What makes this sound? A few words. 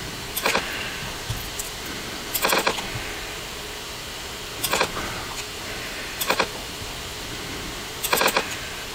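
computer mouse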